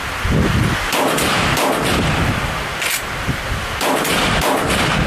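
Sjögren 12-gauge inertia-action semi-automatic shotgun firing two shots about three seconds apart, each with a second sharp crack close behind it. Wind noise on the microphone in between.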